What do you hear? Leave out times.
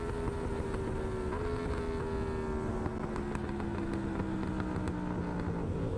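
Aprilia Tuono V4 1100 Factory's V4 engine through an SC Project S1 exhaust with no catalytic converter, heard from inside the rider's helmet. The engine note falls for long stretches, broken by several sudden steps up.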